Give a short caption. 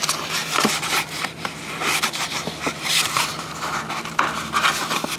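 Cardboard MRE carton and plastic ration-heater bag rustling and crinkling as they are handled, with a few sharp clicks and taps.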